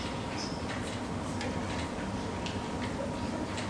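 Conference-hall room tone with a faint steady tone and scattered faint, irregular small clicks, like desk and equipment handling among seated delegates.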